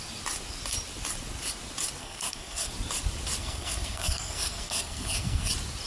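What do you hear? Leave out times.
Small knife slicing a long green pepper into rings against a flat stone.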